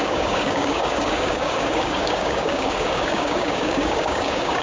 Annapolis, Subd. A, NS, Canada - Running stream swirling through a carpet of red autumn leaves